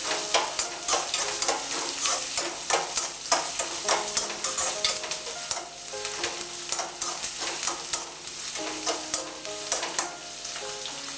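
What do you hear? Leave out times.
Chopped onions sizzling in hot oil in a kadhai over a full gas flame, with a slotted metal spatula scraping and tapping the pan in many quick clicks as they are stirred.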